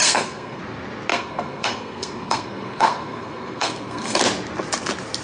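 Thin plastic water bottle crackling in irregular sharp clicks as it is gripped and drunk from, the plastic flexing under the hand and suction. The loudest crack comes about two and a half seconds in, with another cluster a second and a half later.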